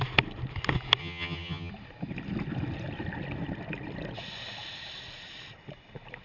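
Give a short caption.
Scuba diver breathing through a regulator underwater.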